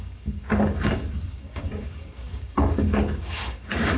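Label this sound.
rope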